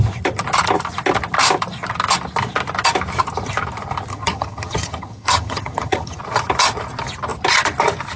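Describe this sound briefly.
Irregular small clicks, taps and rustles of hands working the wiring at an electric water heater's junction box: electrical tape, wire connectors and the thin metal cover plate being handled.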